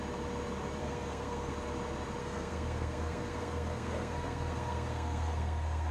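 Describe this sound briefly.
Truck engine and road noise heard inside the cab while driving.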